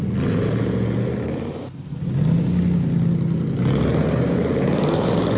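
Toyota 4Runner's 4.7-litre V8 through an aftermarket exhaust, revving hard as the SUV pulls away and turns. It eases briefly about one and a half seconds in, then pulls again louder. The note echoes off the concrete of a parking garage.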